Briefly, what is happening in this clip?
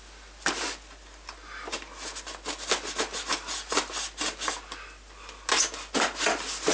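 Small cardboard box being handled and opened by hand.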